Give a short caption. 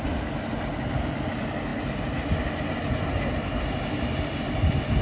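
Steady low rumble of road traffic below.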